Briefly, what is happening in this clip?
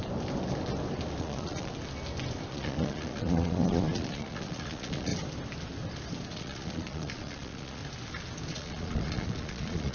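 Thunderstorm: steady rain falling with rolls of low thunder.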